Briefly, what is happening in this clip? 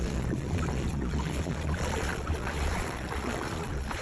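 Wind buffeting the microphone and water swishing along the hull of a Hobie Outback kayak under way, as a steady rushing noise.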